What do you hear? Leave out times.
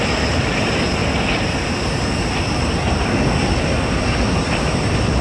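Jet airliner engines on landing approach.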